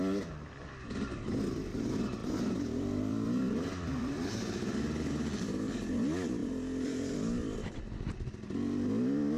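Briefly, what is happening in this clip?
Yamaha 250 two-stroke dirt bike engine being ridden hard, revving up and falling back over and over as the throttle is opened and closed, with a few brief drops where the rider backs off.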